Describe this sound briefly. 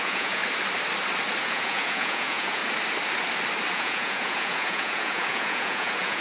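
Shallow mountain creek tumbling over rocks in small cascades: a steady rush and splash of running water.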